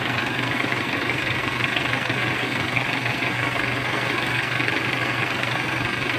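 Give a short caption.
Kia Sportage CRDi common-rail diesel engine idling steadily.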